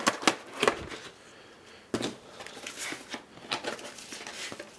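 Cardboard box packaging being handled by hand: a quick run of clicks and taps in the first second, a sharper knock about two seconds in, then scattered light taps and rustles.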